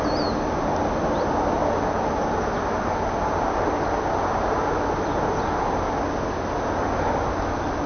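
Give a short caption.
Distant DD51 diesel locomotive engine rumbling steadily, the sound carrying across the valley after the freight train has passed out of sight, with a few faint bird chirps.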